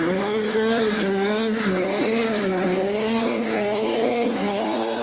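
BMW 3 Series saloon doing a burnout: the engine is held high in the revs, its pitch wavering up and down about once a second as the throttle is worked, over the hiss of the spinning rear tyres.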